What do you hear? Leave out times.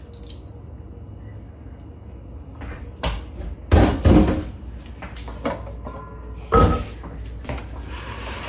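A clay mortar being rinsed at a kitchen sink: water dripping and splashing, with a few sharp knocks and clatter as it and other dishes are handled.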